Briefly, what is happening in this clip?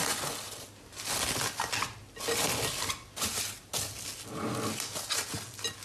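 Plastic cling film being stretched over a bowl and pressed down around its rim: a run of irregular crinkling rustles.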